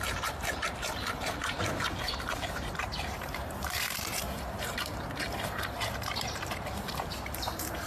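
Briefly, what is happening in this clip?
Giant panda cub chewing and snapping fresh bamboo.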